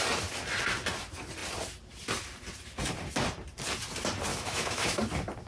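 Papers rustling and shuffling as they are leafed through by hand in a cardboard box, with several sharp slaps and knocks of paper and card spread through the rustling.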